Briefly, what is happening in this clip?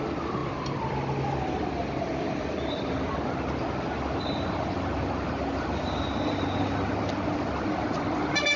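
Emergency-vehicle siren on a busy road.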